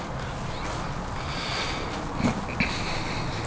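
Steady low outdoor background rumble, the sound of wind on the microphone, with a few faint clicks.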